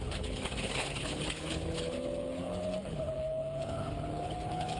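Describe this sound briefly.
Rally car engine heard from inside the cabin.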